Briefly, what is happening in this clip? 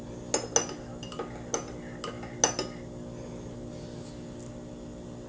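Metal teaspoon stirring tea in a ceramic teacup, clinking against the cup at irregular moments, over a steady low hum.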